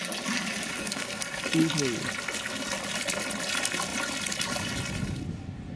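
A small garden fountain splashing: a steady spray of water falling into a stone basin, which stops abruptly near the end. A brief voice is heard about two seconds in.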